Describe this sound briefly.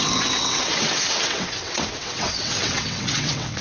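A sleeper snoring: one long, low snore, a breath.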